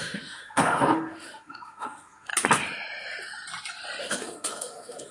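Scattered clicks and light clatter of utensils and metal pots at an open-air cooking fire, with two louder noisy bursts about a second in and about two and a half seconds in.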